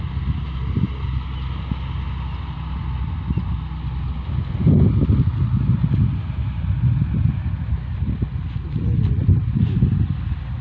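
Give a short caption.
Massey Ferguson 240 tractor's diesel engine idling steadily.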